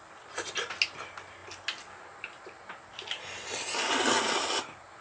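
Eating at the table: scattered light clicks and taps, then about a second of loud noodle slurping near the end, as a mouthful of spicy mussel ramen is drawn in.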